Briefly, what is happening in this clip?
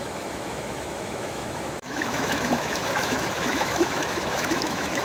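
Steady rush of flowing water.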